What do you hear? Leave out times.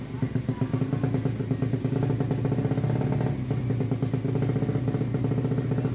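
Bored-up Yamaha Jupiter four-stroke engine, about 120 cc with a racing camshaft, running on its first start after the cam was fitted, loud and steady with the throttle blipped.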